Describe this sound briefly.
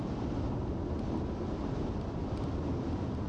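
Wind gusting across the microphone.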